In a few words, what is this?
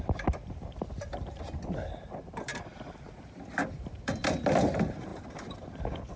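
car parts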